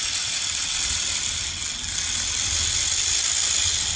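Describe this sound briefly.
Clockwork motor of a Meccano toy fire truck running.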